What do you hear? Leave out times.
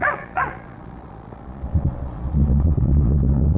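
Dogs barking during play.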